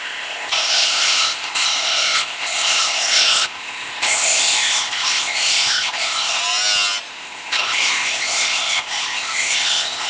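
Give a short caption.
Hand-held angle grinder with an abrasive disc grinding a steel blade cut from a disc plough, in repeated short passes with brief breaks between them; the motor's whine wavers as the disc is pressed into the steel.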